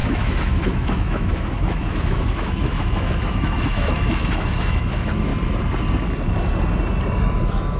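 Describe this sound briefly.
Boat engine running steadily under way offshore, with a faint steady high whine over the rumble.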